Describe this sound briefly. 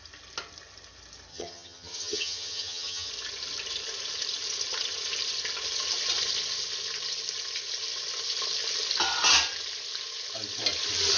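Mutton pieces sizzling as they fry in hot oil in an aluminium pressure-cooker pot, stirred with a wooden spatula. A few light knocks as the meat goes in.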